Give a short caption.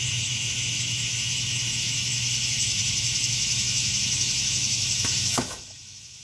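A broadhead-tipped arrow hitting a foam block target.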